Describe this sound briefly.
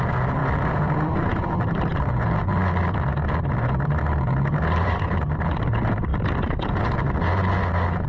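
Junk race car's engine running hard, its pitch climbing and dropping back again and again as it accelerates and lifts off, over a steady loud rushing noise.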